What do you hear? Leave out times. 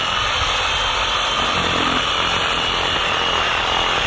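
Reciprocating saw (Sawzall) running steadily as it cuts a pig carcass's ribs away from the spine.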